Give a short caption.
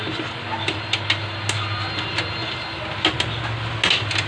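Scattered light clicks and taps as a TV power supply board and its wire connectors are handled and shifted on the sheet-metal back panel of a flat-screen TV, over a steady low hum.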